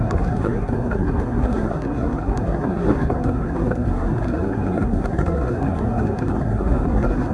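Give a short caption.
A car driving at steady speed, heard from inside the cabin: a continuous low rumble of tyres on the road and engine noise.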